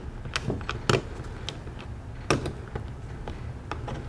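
A few irregular light clicks and taps as a dishwasher's kick plate is fitted at its base and its screw started by hand. The sharpest clicks come about a second in and about two and a half seconds in.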